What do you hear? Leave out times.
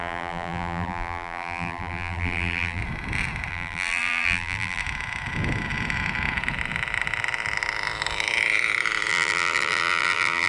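Gusty wind rumble on the microphone.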